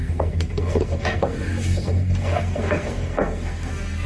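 Light knocks, taps and scrapes of plywood panels being handled and fitted inside a wooden speaker cabinet, with the sharpest knock about three and a half seconds in, over a steady low hum.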